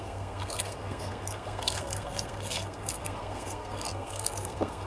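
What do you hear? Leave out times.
Close-miked chewing of a rice meal eaten by hand, with scattered soft crunches and wet mouth clicks. A steady low hum runs underneath.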